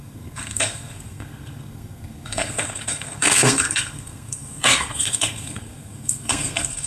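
Paper and card pieces being handled and pressed down onto a card on a cutting mat: scattered rustles and small taps, the loudest a short rustle about three and a half seconds in, then a sharp tap about a second later and a run of small clicks near the end.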